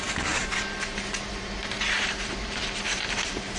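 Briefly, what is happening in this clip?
A steady low electrical hum runs throughout, with scattered short rustles and clicks on top.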